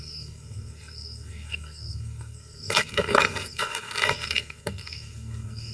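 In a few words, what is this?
insect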